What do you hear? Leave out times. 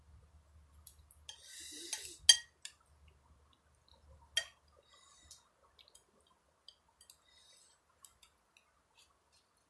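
Someone eating noodle soup: scattered sharp clinks of a fork and spoon against a bowl, with chewing between them.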